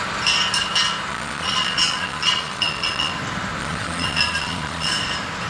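Potato harvesting machinery running with a steady rumble, over which short, high metallic squeaks and clinks come at irregular intervals, about two a second.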